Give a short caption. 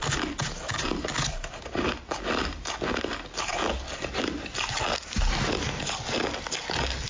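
Close-miked crunching of shaved ice being bitten and chewed, a rapid run of crisp icy crunches.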